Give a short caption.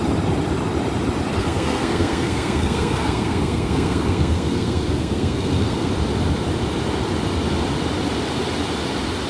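Sea surf breaking and washing up onto a sandy beach, a steady rushing that swells and eases. Wind buffets the microphone with a heavy low rumble.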